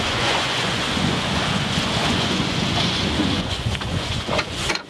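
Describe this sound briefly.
Wind buffeting the microphone over the rush of waves and water along the hull of a sailing yacht under way at sea.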